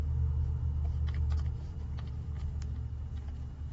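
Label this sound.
wrench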